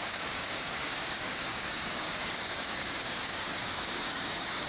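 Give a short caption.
Waterfall and rapids rushing over rock ledges, close by: a loud, steady, unbroken rush of white water.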